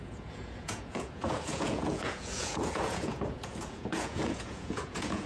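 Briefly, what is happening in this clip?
A Christmas present being unwrapped.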